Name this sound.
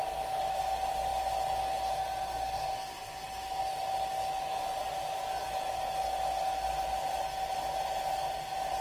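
hot-air blower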